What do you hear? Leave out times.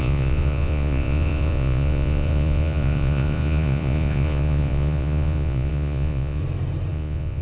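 Tractor engine running steadily, its pitch shifting a few times.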